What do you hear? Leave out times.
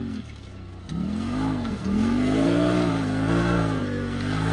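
Polaris RZR Turbo four-seat side-by-side's engine revving up and easing off over and over as it is driven around the dirt track and over its jumps.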